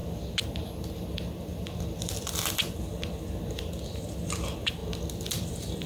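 Green bottle blue tarantula biting into a large hornworm: scattered soft crunching clicks, with a small cluster about two seconds in, over a steady low hum.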